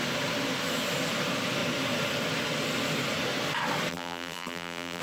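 Steady fan-like hum of a kitchen, with two light knocks about four seconds in.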